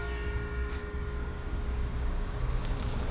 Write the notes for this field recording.
kaffeemaschine, kunden, verkehrsgeräusche, das läuten dere kirchglocken der agneskirche, morgens, soundmap nrw: social ambiences/ listen to the people - in & outdoor nearfield recordings, listen to the people